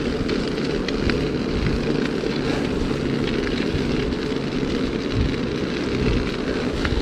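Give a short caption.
A steady low rumbling noise.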